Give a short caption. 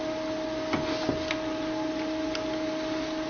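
Aristo-Craft E8/E9 large-scale model locomotives running on track: a steady electric motor and gear hum with a few faint clicks.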